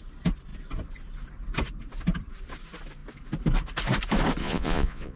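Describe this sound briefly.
Bottles, jars and boxes being handled and set down on wire pantry shelving: irregular clinks and knocks.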